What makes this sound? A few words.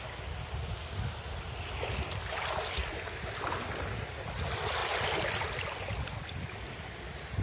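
waves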